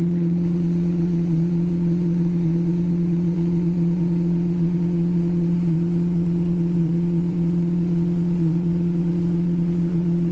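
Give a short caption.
Towboat's inboard engine running at a steady cruising speed, an even low drone that never changes pitch, with the hiss of the wake and wind over it.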